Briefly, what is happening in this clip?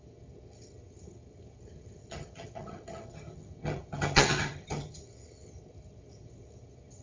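Sun conure knocking and pushing plastic containers about on a wire shelf: a few light clicks.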